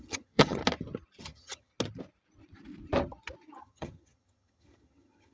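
A large knife slicing and shaving the soft husk of a young green coconut: a series of sharp, uneven cutting strokes and scrapes, the last about three and a half seconds in.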